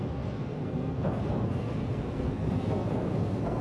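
24-series sleeper coaches rolling slowly into the platform: a steady low rumble of steel wheels on the rails, with a couple of faint clacks over rail joints.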